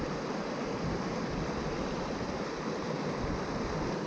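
River water rushing steadily past the rocks, an even flowing hiss with no distinct events.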